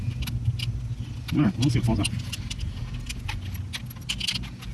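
Scattered light clicks and small rattles as gloved hands handle the electrical connectors and bolts on a 6T45 transmission's valve-body control unit, over a steady low hum.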